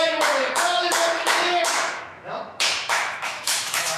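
A group of children clapping in a steady rhythm, about three claps a second, with voices chanting along. The clapping breaks off about two seconds in and starts again, quicker.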